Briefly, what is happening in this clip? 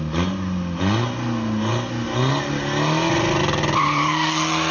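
Modified Isuzu D-Max pickup's diesel engine accelerating hard down a drag strip. Its pitch climbs through each gear and drops sharply at each of several upshifts.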